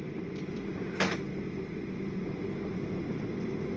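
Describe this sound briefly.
Cabin noise of a jet airliner taxiing after landing: a steady low engine hum and rumble.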